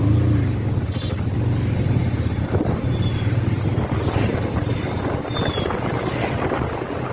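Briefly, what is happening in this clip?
Motorcycle engine running under way with wind and road noise, its note rising and falling with the throttle.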